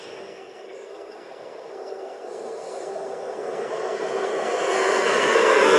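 A motor vehicle running, its engine and mechanical noise growing steadily louder, strongest near the end.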